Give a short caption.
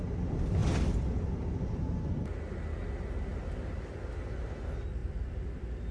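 Engine and road noise inside a moving coach bus: a steady low rumble that swells and eases.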